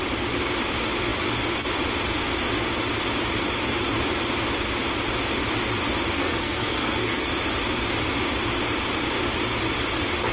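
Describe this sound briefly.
Steady hiss with a low rumble on an open conference-call line, unchanging throughout; the recording has a sound-quality fault that its uploader could not explain.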